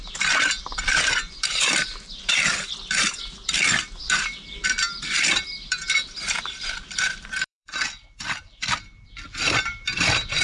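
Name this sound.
scraping and clinking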